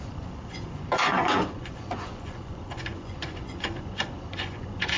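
Irregular metal clicks and clinks as the serpentine belt tensioner pulley and its bolt are worked loose by hand, with a louder scraping clatter about a second in and another short one near the end.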